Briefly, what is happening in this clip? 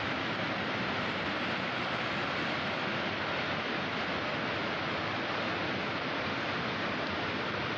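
Ocean surf breaking and washing up the beach, heard as a steady, unbroken rush of noise.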